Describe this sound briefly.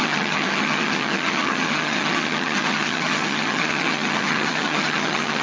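Rescue truck's diesel engine idling steadily.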